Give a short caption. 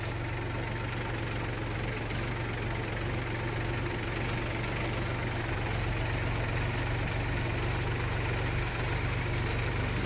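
Farm tractor's diesel engine running steadily as the tractor drives slowly, with a deep steady hum.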